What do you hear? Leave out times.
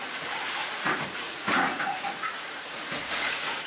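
A few faint knocks and rustles of someone handling things at a toilet in a small tiled bathroom.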